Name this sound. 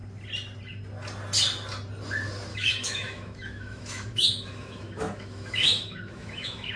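bird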